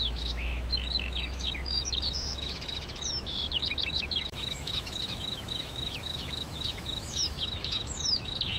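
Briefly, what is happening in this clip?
Birds chirping in a steady stream of short, quick calls that slide down in pitch, over a steady high-pitched whine and a low hum.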